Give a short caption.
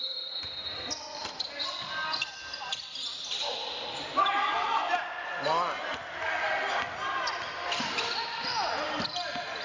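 A basketball game in a gym: a ball dribbling on the hardwood floor, sneakers squeaking, and indistinct shouts from players and onlookers, all echoing in the large hall.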